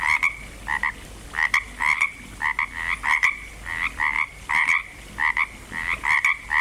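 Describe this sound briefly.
Pacific chorus frogs (Pacific tree frogs) calling.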